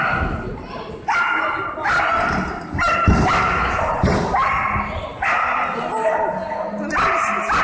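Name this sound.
dog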